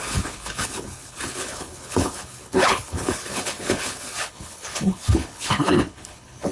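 The zipper of an ECOSA foam mattress cover being pulled along in a few short strokes, with fabric rustling as the cover is closed.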